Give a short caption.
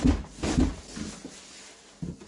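Cast-iron bench vise being cranked shut by hand on a flexible TPU part.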